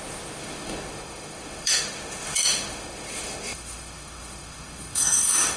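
Metal shower-door hardware pieces clicking together in the hand: two sharp clicks about two seconds in, then a brief ringing clatter about five seconds in.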